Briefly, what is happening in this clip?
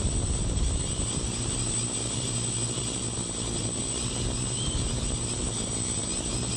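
Handmade quadcopter's electric motors and propellers buzzing steadily, heard close up from a phone strapped to the frame, with a constant high whine over the drone.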